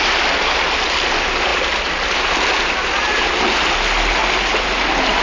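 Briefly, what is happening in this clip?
Steady rush of water moving and lapping on the bay.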